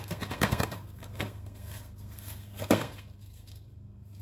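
Cardboard sleeve being slid off a boxed stationery set: quick rustling and scraping of paperboard with a few clicks in the first second and a half, and one sharp louder scrape about three seconds in. A steady low hum runs underneath.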